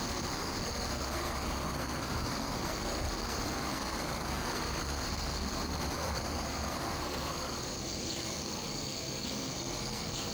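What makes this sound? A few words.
background noise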